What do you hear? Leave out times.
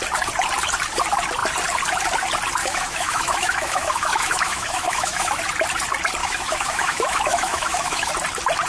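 Aquarium water trickling and bubbling steadily, a dense patter of small pops and splashes with no let-up.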